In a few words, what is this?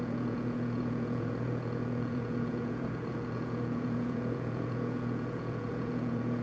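microwave oven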